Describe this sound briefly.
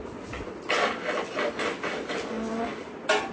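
Irregular rustles, taps and scratches of a paper sheet being handled and marked with a pencil on a tabletop.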